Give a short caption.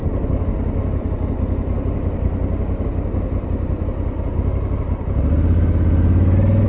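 Parallel-twin motorcycle engine running under way, with a steady rush of wind noise.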